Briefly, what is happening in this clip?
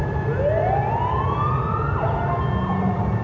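Fire engines passing in procession with engines running.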